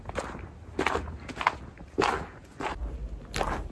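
Footsteps of a person walking on a snow-covered pavement, faint and even, about two steps a second.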